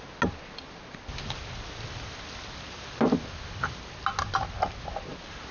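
Hard objects knocking and clicking: a sharp click under half a second in, a louder knock about three seconds in, then a quick run of light clicks a second later.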